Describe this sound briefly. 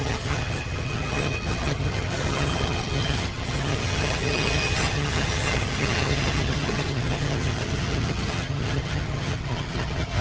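Double-stack intermodal freight cars rolling past: a steady rumble and clatter of steel wheels on rail, with brief faint wheel squeals now and then.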